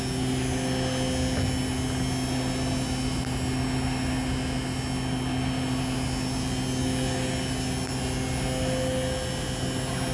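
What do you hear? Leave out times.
Mechanical string vibrator (PASCO SF-9324) driven by a sine wave generator at 129 Hz, giving a steady buzzing hum with overtones. The higher overtones waver in strength.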